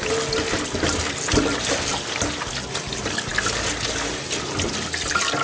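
Kitchen tap running into a stainless steel sink while spinach is rinsed under the stream, the water splashing. The flow cuts off suddenly near the end.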